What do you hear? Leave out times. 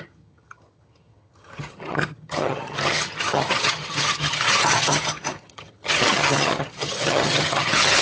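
Small plastic toy kitchen pieces clattering and clinking against each other and the table as they are handled and tipped out of mesh zipper bags, with rustling of the mesh.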